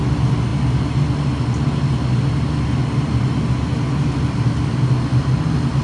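A steady low mechanical hum that holds the same level throughout, with no distinct events.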